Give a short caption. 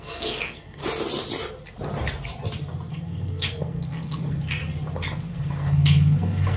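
Close-up eating sounds of several people eating rice and curry by hand: wet chewing and lip-smacking clicks, with fingers squishing rice on the plates.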